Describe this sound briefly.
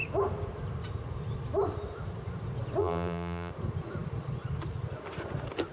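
Wild birds calling outdoors: short high chirps and a quick trill.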